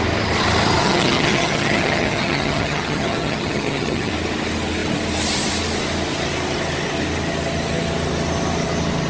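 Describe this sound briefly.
Transit bus engines running as the buses drive slowly past, a steady low drone.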